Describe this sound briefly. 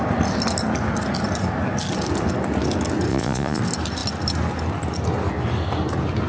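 A small dog's collar and leash hardware jingling lightly and irregularly as she walks, over steady outdoor background noise.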